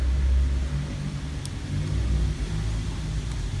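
Low steady background rumble with a faint hum and no distinct events.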